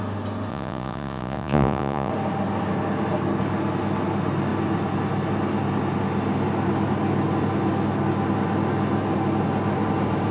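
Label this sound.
metal lathe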